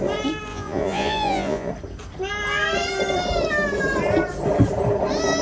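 Several domestic cats meowing over one another, with long meows that rise and fall in pitch, as they beg for dry treats held out by hand. There is a short lull about two seconds in.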